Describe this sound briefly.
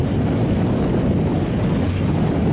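Wind buffeting a camcorder's microphone on a moving chairlift: a steady low rush of noise.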